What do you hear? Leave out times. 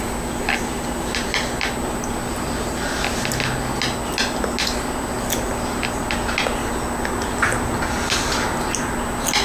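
Scattered light clicks and knocks of kitchen utensils and dishes being handled, at uneven intervals, over a faint steady hum.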